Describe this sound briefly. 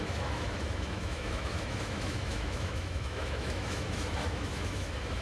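Freight train's loaded container flat wagons rolling past at close range: a steady low rumble of steel wheels on rail, with a few sharp clicks from the wheels.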